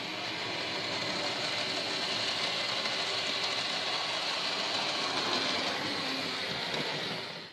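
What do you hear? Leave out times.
Hornby OO gauge Terrier tank locomotive running on sectional track with a train of wagons, its small electric motor whirring and its wheels rattling over the rails and points. It grows steadily louder as it approaches.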